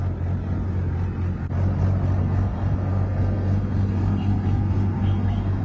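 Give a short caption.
Mahindra 585 tractor's diesel engine running steadily under way on the road, a constant low hum, heard from the driver's seat with wind noise on the microphone.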